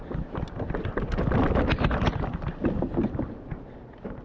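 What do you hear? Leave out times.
Mountain bike ridden fast down a dirt trail: tyres rolling and crunching over dirt, with frequent small rattles and clicks from the bike, and wind rushing over the microphone.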